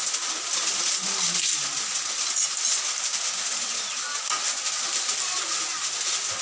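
A slippery eel being handled and rubbed in a stainless steel bowl while its slime is cleaned off, with a few sharp clicks of metal against metal over a steady hiss.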